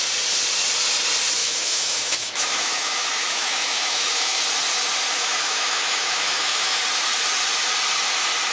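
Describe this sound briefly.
Steady hiss of the assist-gas jet from a CNC laser cutting head as it cuts brass and aluminium sheet, broken by a few short clicks or dropouts.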